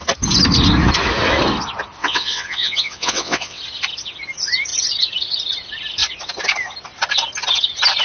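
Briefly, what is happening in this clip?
Scattered small plastic clicks and taps as the fuel return line connectors are pried and pulled off a BMW N57 diesel's injectors with a screwdriver.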